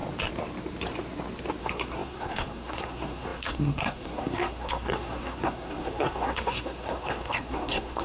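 A man biting into and chewing a raw green chili pepper: faint, irregular crunchy bites and chewing clicks, the loudest about three and a half seconds in.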